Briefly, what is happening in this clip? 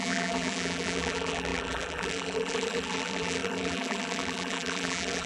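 Waste-paper (OCC cardboard) baler running.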